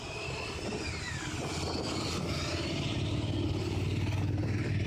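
Several motorcycles riding past one after another at low speed, their engines running and growing louder as more bikes come through.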